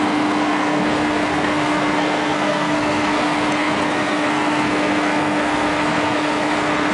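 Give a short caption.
Veneer-mill machinery running: a loud, steady drone with one constant hum over an even mechanical noise.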